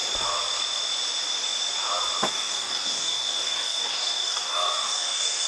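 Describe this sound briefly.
Steady insect chorus, a continuous high-pitched trill.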